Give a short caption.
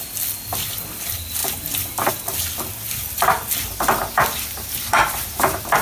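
A spatula stirring and working minced meat with spices and fried onion in a glass bowl.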